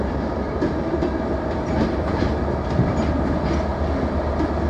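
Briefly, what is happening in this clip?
Rake of Mark 4 coaches led by a driving van trailer rolling past at low speed, wheels clicking over rail joints and pointwork.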